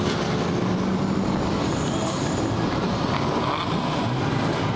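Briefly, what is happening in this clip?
Engines of a convoy of drift cars driving through a city street, heard from high above as a steady, dense engine noise whose pitch rises and falls as the cars accelerate.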